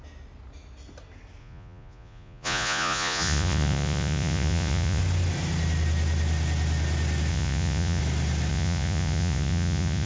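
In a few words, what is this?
car engine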